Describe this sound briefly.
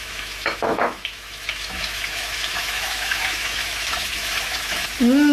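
Sliced onions and curry leaves sizzling in hot oil in a non-stick wok while being stirred.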